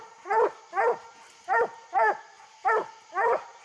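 Coonhound treed at a tree, giving a steady run of treeing barks, about two a second with a short break partway through.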